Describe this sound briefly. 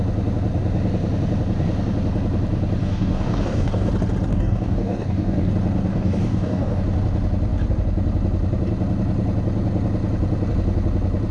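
Motorcycle engine idling steadily close by.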